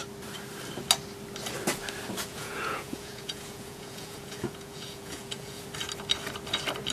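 Knurled metal collar of an Aladdin Easy Fit isolator being unscrewed by hand, counterclockwise: faint scattered clicks and ticks of metal and fingers, with a few louder clicks near the end, over a faint steady hum.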